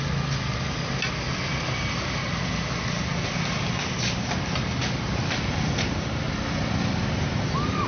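Steady low rumble of street motor traffic, with scattered sharp crackles from a burning pile of joss paper being stirred with a metal rod. A short chirp sounds near the end.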